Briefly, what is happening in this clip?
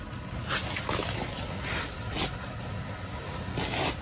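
Handling noise as a freshly caught bass is lifted out of an ice hole and held over packed snow: scattered scrapes, crunches of snow and slush and light clicks.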